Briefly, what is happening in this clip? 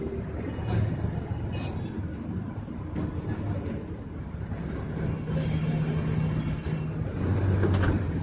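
Street traffic at a bus stop.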